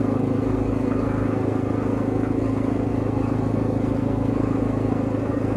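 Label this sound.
motorcycle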